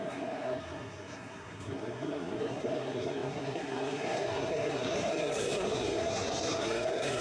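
A large vehicle passing in city traffic: a steady motor hum with a whine over it, swelling to its loudest about six to seven seconds in, then easing slightly.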